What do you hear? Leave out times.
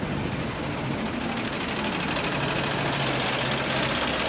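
City road traffic heard from a bicycle: car and bus engines running close by.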